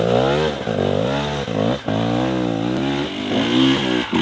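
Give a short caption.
Dirt bike engines revving hard and falling back again and again as the bikes claw up a steep, rutted hill climb under load.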